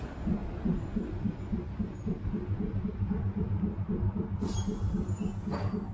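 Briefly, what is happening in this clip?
Vintage Milan Series 1500 ('Ventotto') tram running, heard from on board: a steady low hum with quick rhythmic pulsing from the motor and running gear.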